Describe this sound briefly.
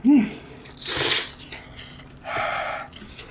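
Shin Ramyun noodles being slurped.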